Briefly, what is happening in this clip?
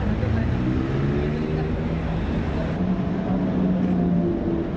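Slow-moving cars and a tour bus rounding a tight hairpin, their engines giving a steady low hum, with people talking nearby.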